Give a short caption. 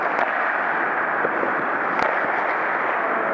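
Muffled, steady rushing noise of skaters on an ice hockey rink, with a few sharp clacks of hockey sticks and puck scattered through it.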